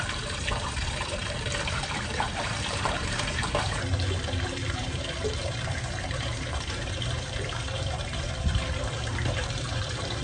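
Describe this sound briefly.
Water running steadily, like a tap pouring.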